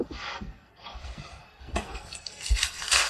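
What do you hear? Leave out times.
Trading cards and a foil card pack being handled.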